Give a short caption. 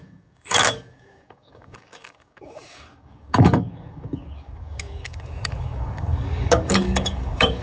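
Socket ratchet wrench clicking in a quick run of about nine back-and-forth strokes, spinning off a loosened nut on the engine's cylinder head. A couple of sharp metal knocks come before the run and a single one after it.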